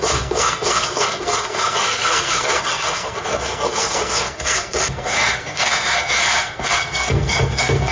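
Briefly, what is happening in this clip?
Rapid back-and-forth scrubbing and scraping of a hand tool against the crusted aluminium cup, knocking off dried soil and corrosion.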